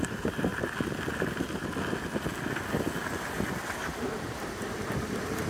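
Wind buffeting the microphone of a rider moving along on an electric unicycle, with the tyre rolling over a gravel trail underneath: a steady rough rumble and rushing noise.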